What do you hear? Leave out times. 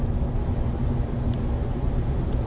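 Engine and road noise of a Volvo B9TL double-decker bus cruising, heard from inside the upper deck: a steady low drone with a faint continuous hum above it and scattered light rattles and clicks.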